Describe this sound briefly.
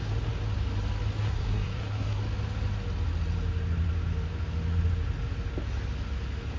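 Off-road vehicle engine running at low revs.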